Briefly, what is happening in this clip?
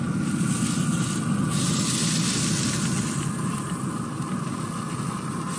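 Trigger spray bottle misting apple juice over pork butts on a hot pellet grill. Stretches of hissing spray start and stop several times over a steady low hum.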